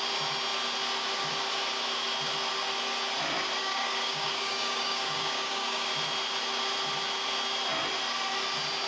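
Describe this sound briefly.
DeWalt compact router on a CNC machine spinning a 1/8-inch single O-flute bit at about 16,000 rpm, milling quarter-inch 6061 aluminum plate at a 0.04-inch depth of cut: a steady whine with a constant cutting hiss. A dust-collection vacuum runs along with it.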